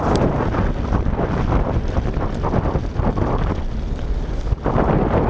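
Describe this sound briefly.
Wind buffeting the microphone of a camera on a mountain bike descending at speed, over the rumble of its tyres on loose gravel and stones, with many small clicks and rattles from the bike.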